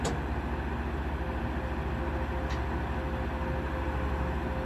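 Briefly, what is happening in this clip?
Tata Hitachi 200 excavator's diesel engine running steadily under load as the machine crawls backward off a trailer on its steel tracks. Sharp clanks come now and then.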